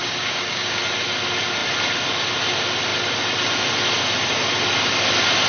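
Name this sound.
freight train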